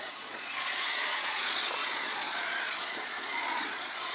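Pack of 1/8-scale off-road RC buggies racing on a dirt track, a dense high buzz of their motors and tyres on the dirt, growing louder about a second in as the cars come closer.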